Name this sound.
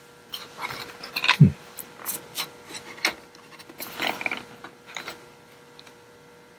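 keyboard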